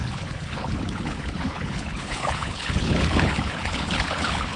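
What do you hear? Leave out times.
Wind buffeting the microphone, with small waves lapping against shore rocks.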